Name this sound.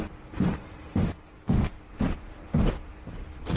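footsteps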